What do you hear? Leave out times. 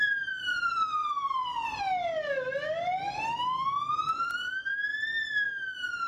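Ambulance siren in a slow wail.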